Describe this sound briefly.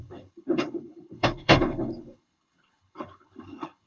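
A series of irregular knocks and thumps.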